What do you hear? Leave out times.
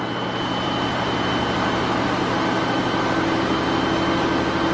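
Passenger train running, heard from inside the carriage: a steady rumble and hiss with a low hum and faint high whines.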